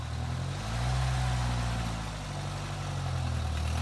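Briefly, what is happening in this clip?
A few scattered knocks and clicks.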